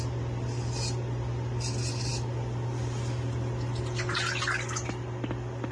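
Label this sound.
straight razor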